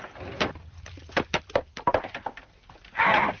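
Irregular sharp knocks and clacks, then a dog gives a loud bark near the end.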